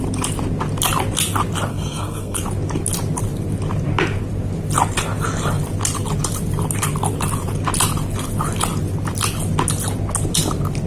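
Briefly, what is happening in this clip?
A person chewing and biting pieces of chicken curry eaten by hand.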